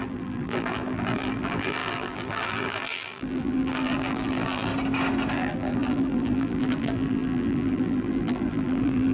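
Engine idling steadily, with metal clanks and rattles from a tillage tool's drag-harrow adjustment handle and pin as they are worked back and forth; the handle binds and looks bent. The sound breaks off for a moment about three seconds in.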